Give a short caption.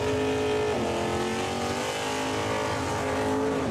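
Supercharged drag-car engine idling loudly.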